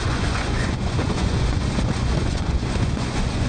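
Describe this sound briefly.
Steady wind rush buffeting the microphone of a camera on a moving motorcycle, mixed with road and engine noise.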